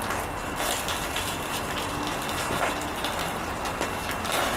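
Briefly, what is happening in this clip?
Small wood fire burning on kindling under split logs: a quiet steady hiss with occasional crackles and pops.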